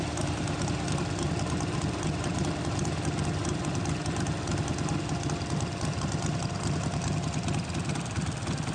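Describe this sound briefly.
Several Massey Ferguson garden tractors' small engines idling together at the same time, a steady running drone.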